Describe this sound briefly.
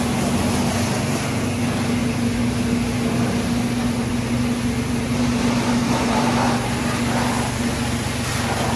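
Pressure washer running with a steady hum while its water jet sprays against the scooter's wheel and bodywork, giving a constant hiss.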